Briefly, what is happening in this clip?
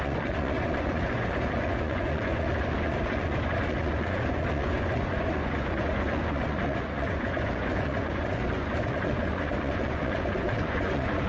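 Antonov An-2's nine-cylinder radial engine cold-starting.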